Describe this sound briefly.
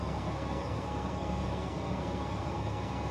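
Truck reversing alarm beeping at an even pace over a steady engine hum.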